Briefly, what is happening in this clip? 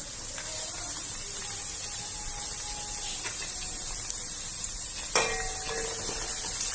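Sliced shallots, garlic and ginger frying in ghee in a wok, a steady high sizzle.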